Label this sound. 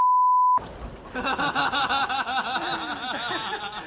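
cannon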